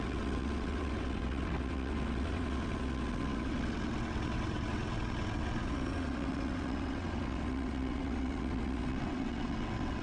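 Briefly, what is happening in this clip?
JCB 214 backhoe loader's diesel engine running steadily while the backhoe arm is worked.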